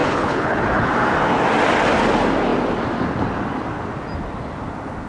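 Broad rushing noise of an unseen passing vehicle, swelling to its loudest about two seconds in and then slowly fading.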